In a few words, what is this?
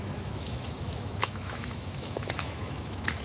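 footsteps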